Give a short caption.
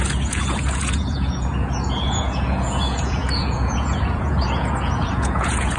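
Birds chirping over a steady low outdoor rumble, with a few brief hissing bursts.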